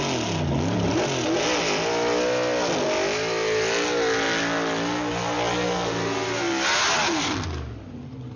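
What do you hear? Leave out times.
Drag-race car engines at a drag strip.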